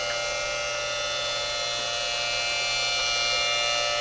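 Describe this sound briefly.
3D-printed miniature Thunderbolt tornado siren sounding a steady tone made of many pitches while its horn rotates.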